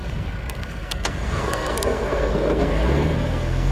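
Engine of a large passenger van stuck in deep sand, running and rising in revs as it tries to drive out, growing louder towards the end.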